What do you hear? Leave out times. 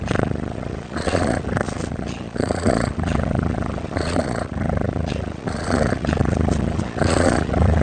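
Sleeping tabby kitten snoring noisily.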